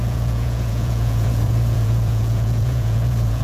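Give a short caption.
Punni Jaat combine harvester running under load while threshing soybeans: a loud, steady mechanical drone from its engine and threshing and straw-blowing works.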